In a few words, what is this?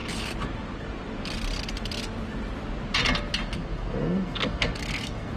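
ratchet wrench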